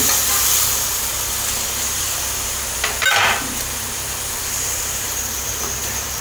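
A metal spoon clanks once against an aluminium kadai about three seconds in, ringing briefly. A steady low hum runs underneath.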